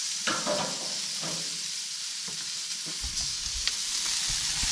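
Tomahawk ribeye steak sizzling steadily as it sears over high heat. A few light knocks and clicks of handling are heard, with a small cluster near the end.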